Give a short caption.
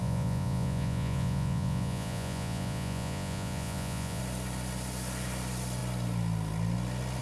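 2002 Bobcat T190 track loader's Kubota four-cylinder turbo diesel engine running steadily at working speed. Its note sags briefly several times as the machine works at the gravel pile.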